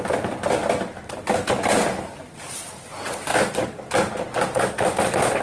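Irregular clicks, taps and paper rustling from hands handling sheets of paper and the painting board, in uneven clusters.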